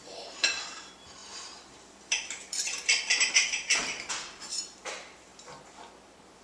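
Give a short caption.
Metal forks and a knife scraping and clinking on ceramic plates as crepes are cut and eaten.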